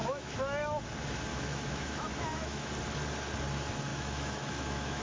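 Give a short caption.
Motorboat engine running steadily while the boat cruises on calm water, with wind and water noise.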